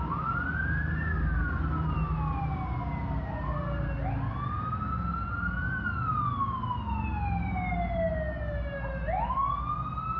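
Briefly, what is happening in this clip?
Sirens of a motorcade's escort vehicles going by.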